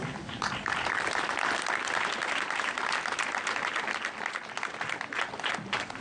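Congregation clapping in welcome. The clapping builds up about a second in, runs as a dense run of sharp claps, and stops just at the end.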